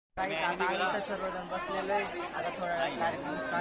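A young man talking close to the phone's microphone over the chatter of a seated crowd of students; the sound cuts in after a brief silent gap at the start.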